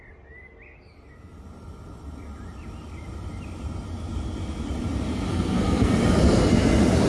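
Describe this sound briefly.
TILO electric multiple-unit train running past along the station track.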